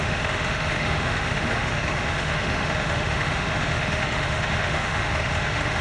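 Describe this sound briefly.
A motor vehicle's engine idling steadily close by: an even, unbroken low drone.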